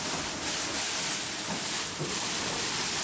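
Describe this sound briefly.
Large plastic bag rustling and crinkling while crumbly ramen dough is shaken out of it into a metal tray. The rustling is loud and continuous.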